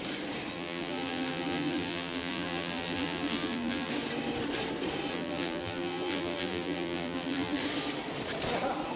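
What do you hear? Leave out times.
Onboard sound of a rear-wheel-drive electric RC drift car running flat out: electric motor and gear whine with the pitch wavering as the throttle changes, over the hiss of hard drift tyres sliding on the smooth floor, with scattered small clicks and rattles from the chassis.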